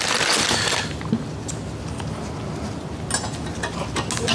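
A brief rustle for about the first second, then light metallic clicks as a new stainless brake pad clip is pushed onto a caliper bracket, a few near the end.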